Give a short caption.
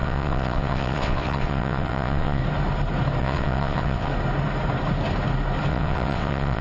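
Komatsu D61PXi bulldozer's diesel engine running steadily, heard from inside the cab, with scattered short knocks and rattles.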